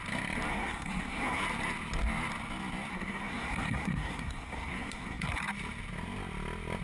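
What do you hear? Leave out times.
Dirt bike engine running and revving up and down as it is ridden along a trail. There are a few sharp knocks.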